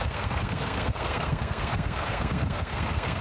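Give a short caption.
Wind buffeting the microphone with road noise from a moving vehicle: a steady, gusty low rumble with a hiss over it.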